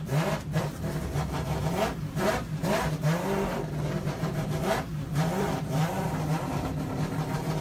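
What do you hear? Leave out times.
Rotary engine of a drift car idling with a choppy note, heard from inside the cockpit.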